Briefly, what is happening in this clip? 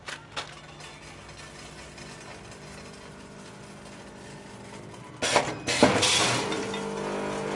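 Vertical form-fill-seal pouch packing machine running with a steady hum.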